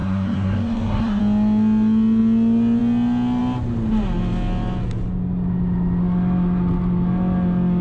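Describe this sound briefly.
Small hatchback's engine heard from inside the cabin during a track lap. The revs ease slightly.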